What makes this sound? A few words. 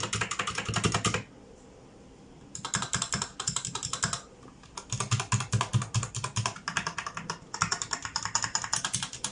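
mechanical keyboard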